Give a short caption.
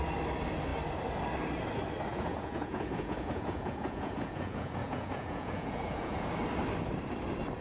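Mixed freight train of hoppers, boxcars and tank cars rolling past at close range, its steel wheels rumbling and clattering on the rails in a steady, loud stream.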